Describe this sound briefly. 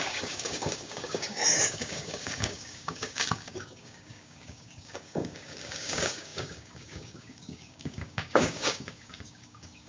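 Crinkly fabric cat play tunnel rustling and crunching in irregular bursts as kittens scramble through and over it, with a few sharp clicks.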